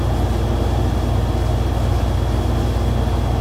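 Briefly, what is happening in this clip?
A steady low hum with a thin, faint high whine over it, unchanging throughout, like a machine or fan running in the room.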